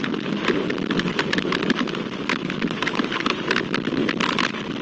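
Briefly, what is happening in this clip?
Heavy downpour: steady rain falling hard on the ground and nearby surfaces, with a dense patter of close drop hits.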